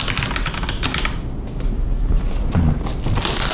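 Plastic packaging of a convenience-store lunchbox crinkling and crackling as it is handled and unwrapped, in two bouts, the second louder near the end.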